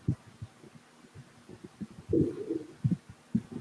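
A few faint, low thumps and rustles from a handheld microphone being handled and fitted back onto its stand.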